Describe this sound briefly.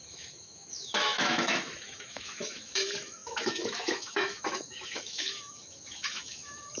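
A cat eating from a bowl.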